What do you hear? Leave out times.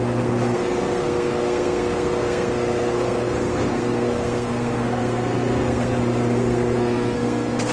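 A steady machine hum made of several fixed low tones over an even noise, like a motor or fan running.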